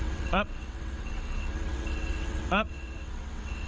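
A Cat forklift's warning alarm beeps steadily, a short high beep about once a second, over the forklift's engine running as it lifts a load.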